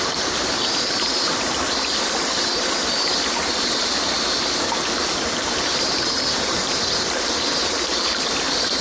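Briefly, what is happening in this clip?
Small forest waterfall splashing steadily into a pool, with summer insects shrilling continuously in the high range.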